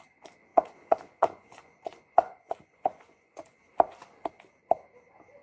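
Wooden pestle pounding into a stone mortar, a regular run of dull knocks about three a second that stops near the end. Shrimp and chilies are being pounded into a sticky paste for shrimp laab, soft enough by now to cling to the pestle.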